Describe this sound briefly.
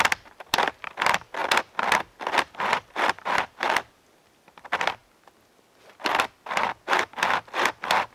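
Savotta pocket chain saw pulled back and forth by hand through a fallen conifer limb.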